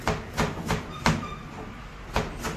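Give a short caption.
Chef's knife chopping carrot on a plastic cutting board.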